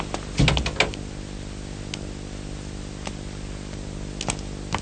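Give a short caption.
Light footsteps, irregular clicking and scuffing steps of a woman walking across a room.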